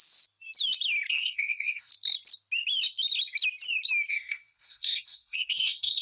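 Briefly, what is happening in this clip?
Oriental magpie-robin (kacer) singing a long run of rapid, varied whistled and harsh phrases.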